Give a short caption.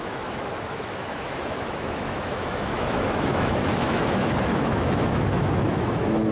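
Ocean surf.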